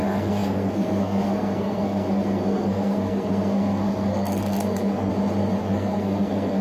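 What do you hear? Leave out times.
Steady electrical appliance hum, with a few faint clicks and rustles from hands stripping moringa (malunggay) leaves off their stems.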